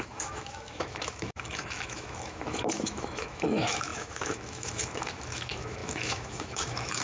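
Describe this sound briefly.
A person biting and chewing crispy fried chicken, the breading crunching in many sharp crackles.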